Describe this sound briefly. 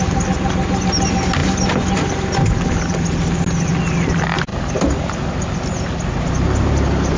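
Steady low mechanical hum, like an idling engine.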